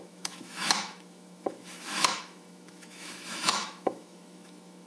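A handheld blade shaving thin slices off a peeled raw apple half on a wooden cutting board: three short scraping strokes about a second and a half apart, with a few light knocks against the board between them.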